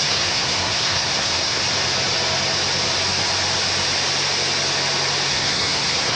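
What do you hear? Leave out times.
Homemade bandsaw sawmill ripping a mahogany log into boards: a loud, steady hiss of the band blade cutting through the wood over a low machine hum.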